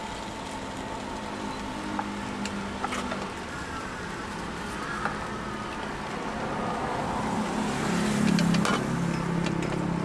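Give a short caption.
Street traffic.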